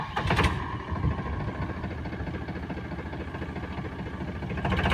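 Powertrac Euro 50 tractor's diesel engine running with a rapid knocking pulse, revving up and getting louder near the end. A few sharp clatters come in the first second.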